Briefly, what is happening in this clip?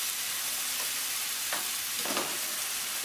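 Shiitake, enoki and long green onion sizzling steadily as they stir-fry in a frying pan, turned with wooden chopsticks.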